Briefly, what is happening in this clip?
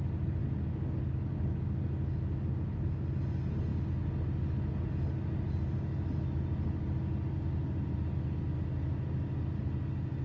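KiHa 100 series diesel railcar under way, heard from inside the cabin: a steady drone of engine and running noise with a constant faint whine over it.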